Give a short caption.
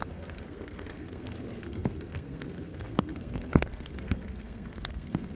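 Rain pattering on an umbrella: a steady patter with many sharp, louder drop hits at irregular moments.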